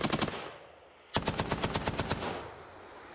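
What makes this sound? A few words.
machine gun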